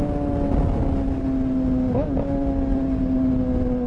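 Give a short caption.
A 2019 Yamaha R6's 599 cc inline-four engine running through an Austin Racing aftermarket exhaust while riding at a steady speed. The engine note climbs and dips slightly several times as the throttle is eased on and off, over steady wind rush.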